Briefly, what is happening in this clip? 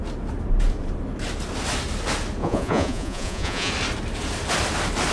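Dresser parts being handled and fitted together during assembly: a few sharp knocks.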